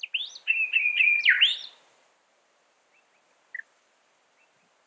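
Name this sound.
songbird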